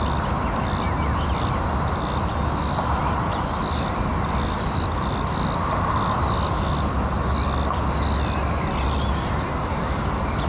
Rijeka, Croatia, Grasshoppers Game - Grasshoppers Birds - 3
Primorsko-Goranska županija, Hrvatska, 19 May 2013